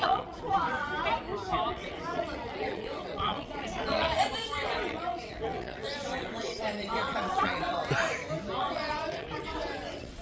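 Group chatter: several women talking at once, their voices overlapping so that no single line of words stands out.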